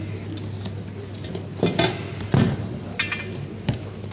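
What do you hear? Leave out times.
A few scattered clinks and knocks of plates and utensils on a kitchen counter.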